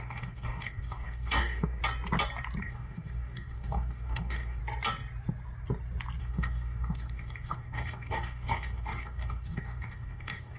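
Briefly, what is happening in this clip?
A small dog chewing and crunching bits of crisp yellow apple, irregular wet crunches that go on without pause.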